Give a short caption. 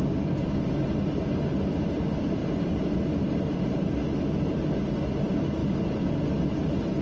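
Steady low rumble of a Boeing 737-800's CFM56-7B jet engines and airflow, heard from inside the cabin at a window seat beside the engine. The noise holds even, with no rise or fall in thrust.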